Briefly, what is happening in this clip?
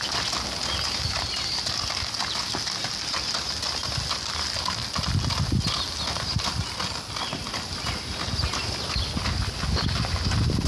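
Haflinger mare's hooves clip-clopping on gravel at a walk, with the wooden-spoked wheels of a two-wheeled cart crunching over the gravel.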